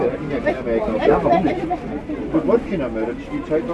Flohmarkt, Mauerpark, Plattenhändler - Fohmarkt, Mauerpark, Plattenhändler
Berlin, Germany